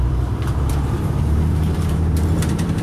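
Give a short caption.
Caterpillar C9 diesel engine of a Neoplan AN459 articulated transit bus heard from inside the cabin, running under load as the bus pulls along. Its pitch rises and falls as it accelerates and the automatic transmission shifts.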